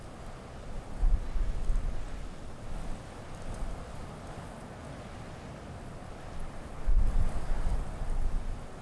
listening to the village Candal from a distance, mostly wind and insects but also some sounds from the village. world listening day, recorded together with Ginte Zulyte.